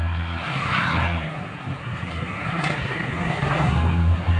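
Road traffic passing close by: motorcycles and an auto-rickshaw going past over a steady low engine rumble. The engine and tyre noise swells about a second in and again near the end.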